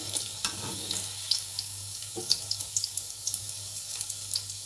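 Aloo (potato) shami kababs sizzling as they shallow-fry in oil in a non-stick frying pan: a steady hiss with scattered small crackles. There is a knock at the start and another about two and a half seconds in as patties are laid in and turned with a spatula.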